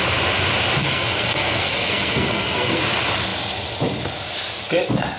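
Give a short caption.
Gas canister stove with an integrated pot burning with a steady hiss, water near the boil.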